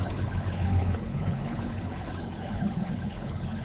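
Steady wind and water noise on a drifting boat: a low rumble with waves sloshing against the hull.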